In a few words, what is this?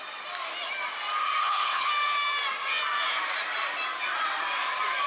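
starting pistol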